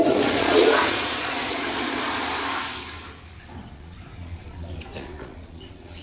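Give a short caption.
Commercial toilet with a chrome flushometer valve flushing.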